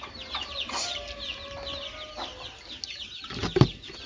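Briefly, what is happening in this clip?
Chicks peeping in a steady stream of short, high, falling chirps, with hens clucking among them. A few sharp knocks cut in.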